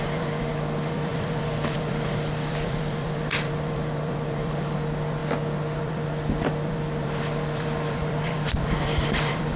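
Steady electrical hum of room tone, broken by one sharp click about a third of the way in and a few softer clicks and knocks in the second half.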